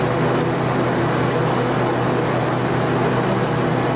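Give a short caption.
Sandblaster in a blast cabinet: a steady hiss of compressed air and abrasive blasting a glass panel to frost it, over a steady hum.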